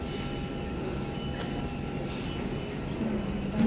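Steady low rumble and hiss of an underground metro platform, with a faint steady hum of a few tones.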